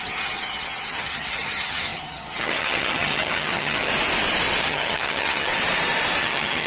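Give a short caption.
CNC plasma torch cutting sheet steel: a loud, steady hiss of arc and air.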